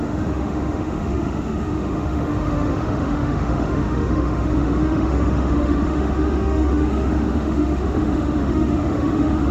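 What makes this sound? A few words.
diesel train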